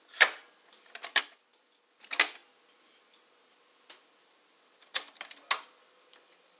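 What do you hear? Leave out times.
Panasonic RC-CW200L boombox cassette decks being handled: a string of irregular sharp plastic clicks and clunks as the cassette doors are opened and snapped shut, tapes loaded and buttons pressed.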